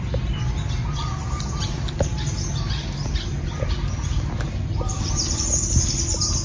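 Birds chirping, with a fast high trill starting about five seconds in, over a steady low background rumble.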